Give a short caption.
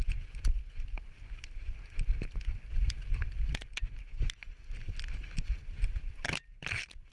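A yellow Labrador retriever running through dry leaf litter, heard from a camera strapped to her back: steady thumping of her strides and body movement, with crackling and rustling of leaves underfoot.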